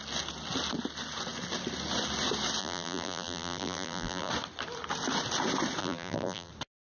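Thin plastic bags and plastic wrapping crinkling and rustling as they are handled, with many small crackles and clicks. The sound cuts off suddenly to dead silence near the end.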